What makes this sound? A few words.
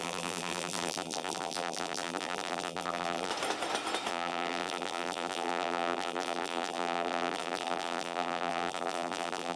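steam train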